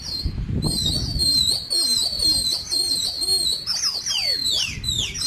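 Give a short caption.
A pigeon flyer whistling shrilly at a flying flock.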